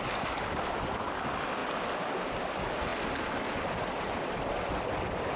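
Fast mountain river running over boulders: a steady rush of water, with wind rumbling on the microphone.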